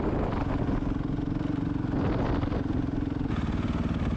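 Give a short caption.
Suzuki 450 dirt bike's single-cylinder four-stroke engine running close up while the bike is ridden, its pitch rising and falling with the throttle.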